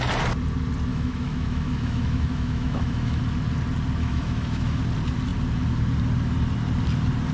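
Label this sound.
SUV engine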